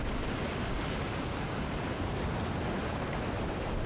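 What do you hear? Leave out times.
Ocean surf washing onto a sandy beach.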